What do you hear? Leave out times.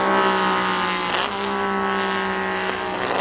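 Honda RC166 250cc six-cylinder racing engine running at high revs as the bike laps the circuit. Its pitch keeps climbing and falling, with sharp drops a few times as the gears change.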